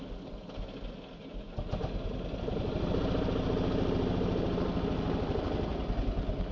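Motorcycle engine starting about one and a half seconds in, then idling with a steady rapid beat, and revving unevenly near the end as the bike pulls away.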